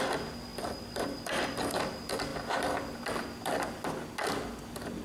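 A plastic toy spatula clacking and scraping against plastic toy food in a small plastic toy frying pan: light, irregular clicks and scrapes, two or three a second.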